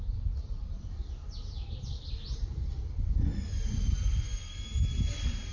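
Outdoor ambience with a steady low rumble and a few quick bird chirps about one and a half seconds in. From about halfway a steady high whine of several tones comes in, drifting slowly lower.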